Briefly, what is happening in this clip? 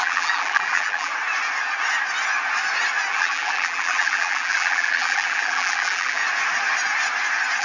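A huge mixed flock of snow geese and Canada geese calling overhead: countless overlapping honks blend into a steady, unbroken din.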